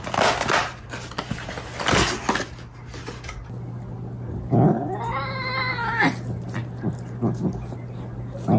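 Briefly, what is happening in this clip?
Several sharp knocks and rustles from handling.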